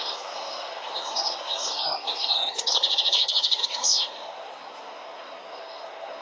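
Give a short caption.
European goldfinches twittering.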